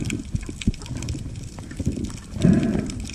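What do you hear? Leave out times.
Underwater water noise and bubbling through a diving camera as a speargun diver swims.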